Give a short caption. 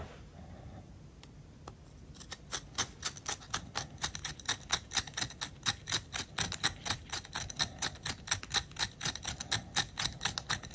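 Hand pin-vise drill slowly turned through a 0.2 mm aluminium sheet over plastic, making a long run of quick, even scratchy ticks as the bit cuts.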